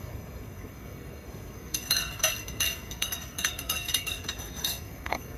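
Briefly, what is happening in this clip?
Metal spoon clinking and tapping against a stainless steel mug while tea is made.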